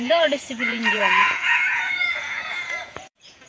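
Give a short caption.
A rooster crowing.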